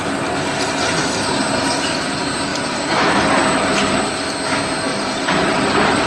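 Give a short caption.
Three-spindle multi-spindle drilling machine running, a steady machine hum with a few steady tones, as its drills cut into workpieces under coolant.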